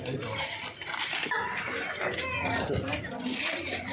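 Background voices of people in an outdoor lane, with a short falling cry, like an animal's or a child's, about three seconds in.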